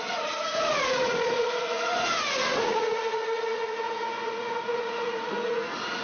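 2012 Formula 1 2.4-litre V8 race engines heard from trackside: a steady high engine note runs throughout. About a second in and again about two and a half seconds in, a car passes, and its pitch falls as it goes by.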